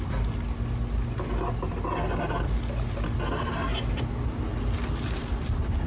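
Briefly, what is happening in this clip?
Cardboard shipping box and the plastic-bagged root ball of a young fruit tree rustling and scraping in several short bouts as the tree is lifted out of the box, over a steady low hum.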